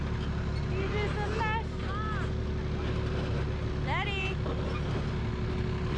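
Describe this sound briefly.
Farm tractor pulling a hayride wagon: the engine's steady low running and the wagon rolling along. Short bursts of riders' voices come in a few times in the background.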